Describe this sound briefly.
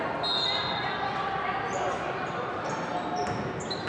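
Basketball game sounds in a gym: spectators chattering, a basketball bouncing on the hardwood floor, and short high squeaks from sneakers on the court.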